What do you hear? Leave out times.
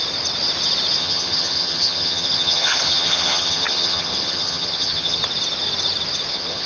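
A steady, high-pitched chorus of insects trilling without a break, with a few faint short clicks.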